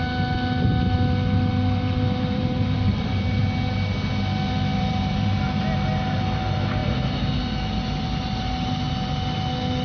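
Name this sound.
electric motor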